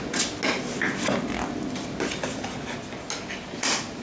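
Tarot cards being handled and drawn from the deck: a scatter of short clicks and rustles, with one sharper snap near the end.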